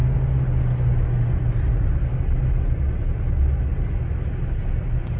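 Car cabin noise while driving: a steady low engine hum with an even rumble of road noise.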